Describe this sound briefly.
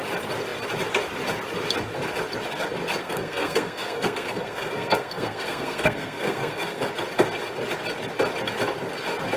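Bosch Serie 4 VarioPerfect washing machine's drum turning during the rinse cycle, wet laundry tumbling and clattering inside it over the quiet EcoSilence Drive motor.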